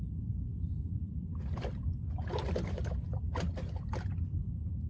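Small splashes and sloshes of water in a short cluster from about one and a half to four seconds in, over a steady low rumble.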